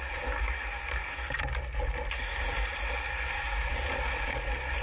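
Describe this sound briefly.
Road bike moving over a rough dirt and packed-snow fire road.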